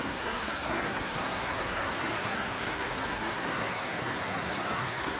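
Water of a volcanically heated river rushing steadily. The sound drops out for a split second near the end.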